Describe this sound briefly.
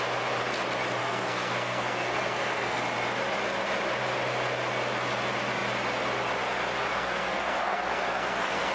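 Case 1845C skid steer's diesel engine running steadily as the machine drives and turns.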